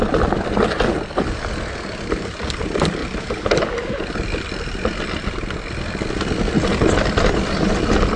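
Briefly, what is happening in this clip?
Santa Cruz Heckler mountain bike descending a rough forest trail: tyres rumbling over dirt and roots, with constant knocks and rattles from the bike.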